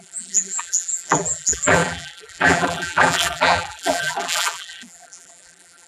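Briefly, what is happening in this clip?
Teak planks being handled and fitted together: irregular wooden knocks, thumps and scrapes.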